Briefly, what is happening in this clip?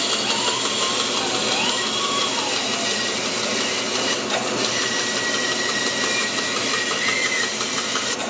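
Bandsaw running and cutting through a block of two-by-four softwood, a steady loud machine noise whose tone shifts as the wood is fed into the blade.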